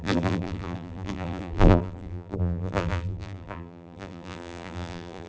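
Horror-film soundtrack of a quiet, tense search: a low steady drone under scattered knocks and handling noises, with one heavy thump about one and a half seconds in.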